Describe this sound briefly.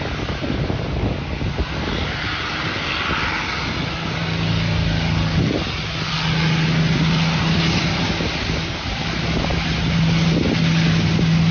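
P-51D Mustang's Packard Merlin V-12 at full takeoff power.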